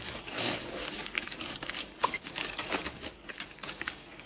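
Plastic shrink-wrap on a multipack of soft-drink bottles crinkling and tearing as hands pull it open, with many short sharp crackles and a louder rustle about half a second in.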